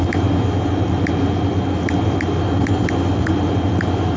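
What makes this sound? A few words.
clicking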